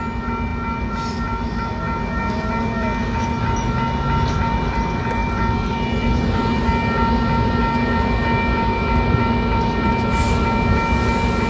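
Stainless-steel bilevel commuter coaches rolling slowly along the platform and coming to a stop: a low rumble under a steady whine of several held high tones.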